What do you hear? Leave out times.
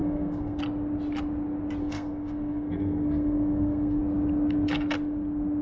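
Clicks and knocks of hands fiddling with a crane's pushbutton and key-switch control box, scattered and irregular, over a steady low hum.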